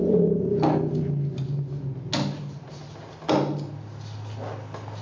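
Amplified handling of paper sheets on a tabletop: light rustling broken by three sharp knocks, over a low steady hum from the amplification.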